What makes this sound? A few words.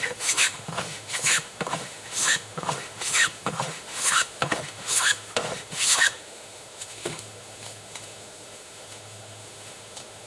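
hand plane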